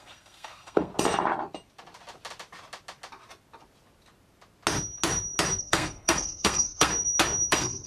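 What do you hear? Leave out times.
Claw hammer knocking apart a wooden pallet.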